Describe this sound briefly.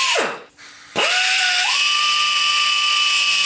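Chicago Pneumatic CP9116 air cut-off tool spinning up and cutting through a large nut, a high whine with a hiss of grinding over it, its pitch sagging slowly as the disc works.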